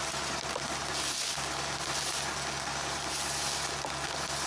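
Hoe scraping and chopping into soil, with earth pattering onto plastic mulch sheeting: scattered sharp ticks and a soft swish about one and a half seconds in.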